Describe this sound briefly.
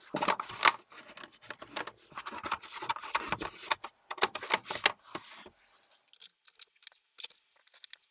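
Plastic parts of a PlayStation 5 console being handled and fitted by hand: irregular clicks, taps and scrapes of hard plastic, in busier clusters with short pauses between.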